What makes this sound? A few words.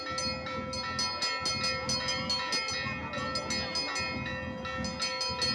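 bell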